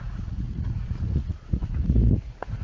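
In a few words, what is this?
footsteps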